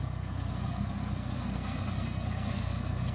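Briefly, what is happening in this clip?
Fendt 209P tractor engine running steadily under load.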